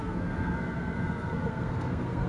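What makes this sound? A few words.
jet engine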